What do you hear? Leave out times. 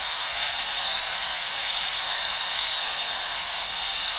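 Radio static hiss from a software-defined radio receiver (RTL2832U tuner running SDR Touch) demodulating AM on an empty airband channel.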